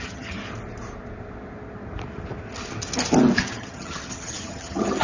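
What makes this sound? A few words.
dog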